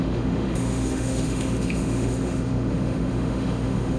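Wine being drawn through the mouth with air while tasting: a hissing, liquid sound lasting about two seconds, starting just under a second in, with a few faint clicks, over a steady low room hum.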